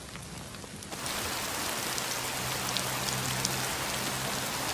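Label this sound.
rain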